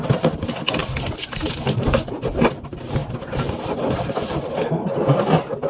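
Hands handling an inflated latex balloon: irregular light taps and rustles as fingers and long nails move over the rubber.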